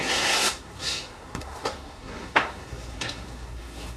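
Oil-painting brush rubbing paint onto a stretched canvas in a series of short strokes. The longest stroke comes right at the start, and there is a sharper tap about two and a half seconds in.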